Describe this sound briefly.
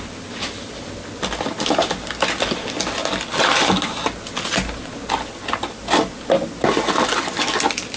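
Plastic shrink wrap and trading-card pack wrappers crinkling and tearing in hand, in short irregular bursts, as a sealed card box is unwrapped and its packs opened.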